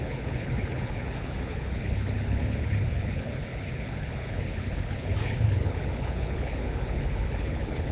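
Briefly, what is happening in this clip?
A small boat's motor running steadily under a low rumble of wind and water noise.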